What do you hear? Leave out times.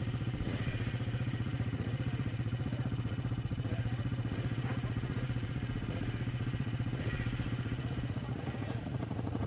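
Classic CCM scrambler's big four-stroke single-cylinder engine running with a steady idle note.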